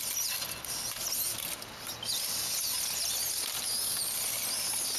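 Small electric drive motors of remote-controlled hobby robots whining at a high, wavering pitch as the robots drive and push against each other.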